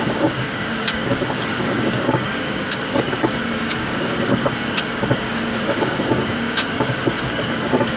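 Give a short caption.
2.5 mm hex driver backing out the small screws of a machined-aluminium RC beadlock wheel by hand.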